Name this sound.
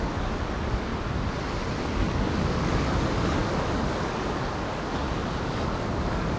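waves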